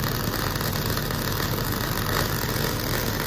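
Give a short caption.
Electric arc welding a steel plate onto a steel post: a steady, unbroken arc crackle.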